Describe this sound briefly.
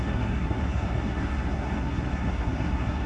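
Diesel engines of fire trucks running steadily.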